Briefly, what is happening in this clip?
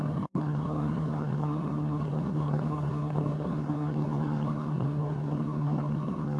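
Motorcycle engine running at a steady cruising speed with a constant engine note, along with wind and road noise.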